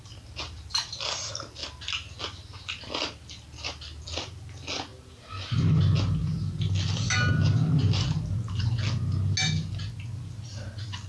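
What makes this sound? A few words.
chewing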